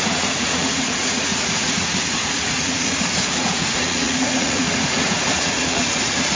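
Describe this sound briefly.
A Renfe class 253 electric locomotive hauls a long train of empty container flat wagons past at close range.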